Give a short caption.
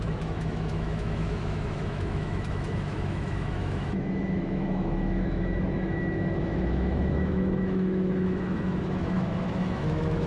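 New Holland self-propelled forage harvester chopping corn for silage, its engine and cutterhead running steadily under load together with the engine of the truck driving alongside.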